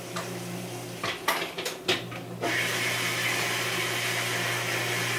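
Paper pages of an instruction booklet rustling and handled in a few short crackles, over a low steady hum. About three seconds in, a steady even hiss comes in and holds.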